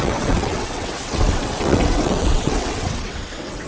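Heavy rain pouring down, with thunder rumbling low beneath it, swelling about one and a half seconds in and fading toward the end.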